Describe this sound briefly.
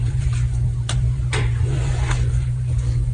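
A quiet room with a steady low hum and a few faint, scattered ticks.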